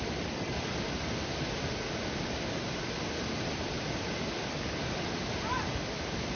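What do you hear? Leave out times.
Small waterfall pouring through a stone weir into a pool: a steady, even rush of falling water.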